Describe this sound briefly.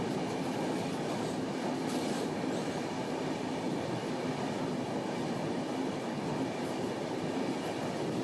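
Deccan Express coaches running through a railway tunnel: a loud, steady rumble of wheels on rail with clickety-clack, echoing off the tunnel walls.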